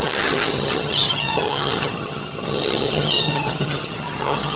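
Young kittens mewing faintly: short high-pitched calls that fall in pitch, in two small clusters about two seconds apart.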